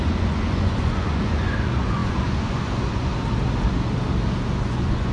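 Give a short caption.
Remote-controlled slope mower's engine running steadily with a low hum as it cuts grass on a slope.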